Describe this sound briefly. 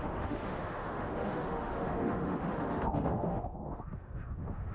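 Breaking whitewater rushing and surf splashing over the close microphone.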